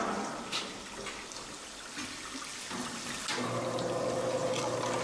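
Water spraying and running over a spiral gold wheel concentrator, with a sharp clunk at the start. About three and a half seconds in, a steady machine hum starts up.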